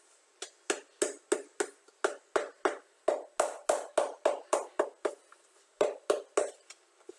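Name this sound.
hammer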